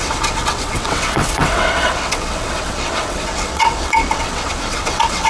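Dry cotton bud rubbing over the read/write head of a Commodore 1541-II floppy disk drive during a head clean: a faint scratching, with two sharp clicks about a second in and a few lighter ticks later.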